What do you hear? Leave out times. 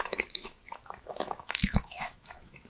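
Close-miked biting and chewing of a matcha cream tart, the crisp pastry shell crunching. A steady run of small crunches and clicks.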